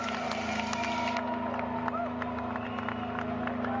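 A live rock band's amplified guitars and bass ring out on one steady held chord, with the crowd cheering and clapping over it.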